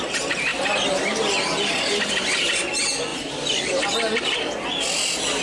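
Caged birds squawking and squealing with short, sharp calls over a steady background of voices.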